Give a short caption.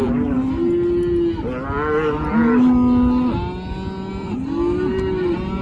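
Many cattle bawling and mooing, long calls from several animals overlapping one after another.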